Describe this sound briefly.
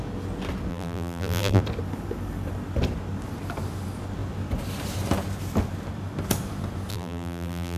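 Scattered light knocks and clicks, about eight spread irregularly, as kitchen utensils and baking things are handled on a work surface, over a steady low electrical hum.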